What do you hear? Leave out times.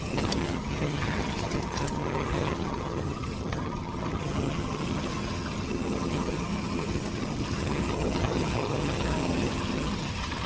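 Mountain bike descending a dirt trail: tyres rolling over the dirt and wind buffeting a microphone mounted on the handlebars, a loud continuous rush with scattered clicks and knocks from the bike.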